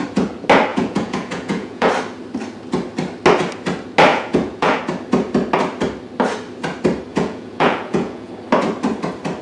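Chef's knife rapidly chopping a pile of fresh coriander on a plastic cutting board: a quick, uneven run of sharp knocks, about four a second.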